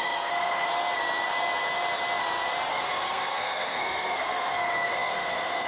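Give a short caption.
Milwaukee M18 Fuel cordless track saw ripping 8/4 walnut at full cut depth. It gives a steady, loud high whine under load, with the pitch dipping briefly a few times as the blade works through the hardwood.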